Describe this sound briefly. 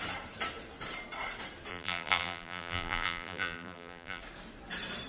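Crockery and cutlery clinking and clattering: a string of short, sharp clinks at uneven intervals.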